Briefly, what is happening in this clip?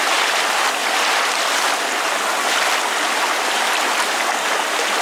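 Water lapping with rain falling: a steady splashing wash dotted with many small, irregular drips and splashes.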